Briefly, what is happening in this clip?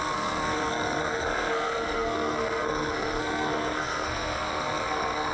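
Radio-controlled JetRanger scale helicopter spooling up.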